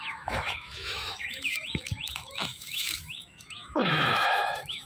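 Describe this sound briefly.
Small birds chirping over and over in quick short notes.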